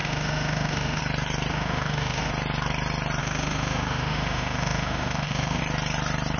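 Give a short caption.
Honda FJ500 power weeder's single-cylinder four-stroke petrol engine running steadily under load while its tines and ridger cut a furrow through soil.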